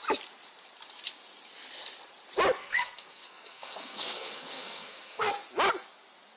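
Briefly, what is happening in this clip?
A dog barking: about eight short, sharp barks, mostly in quick pairs, over the splashing of a dog swimming through river water.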